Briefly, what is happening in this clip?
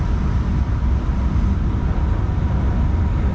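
A Kinki Sharyo light rail car running steadily along the track, with a continuous low rumble and a steady whine over it.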